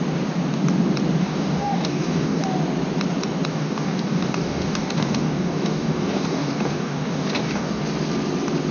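Eastern gray squirrel chewing and gnawing on avocado, a scatter of small sharp clicks several times a second over steady background hiss.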